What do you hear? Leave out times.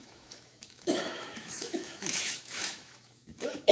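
Wrapping paper rustling and tearing as a child strips it off a gift box, under indistinct voices.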